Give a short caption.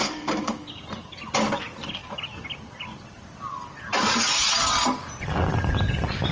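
Irregular knocks, clicks and rustling of camp gear being handled, with a few short bird chirps.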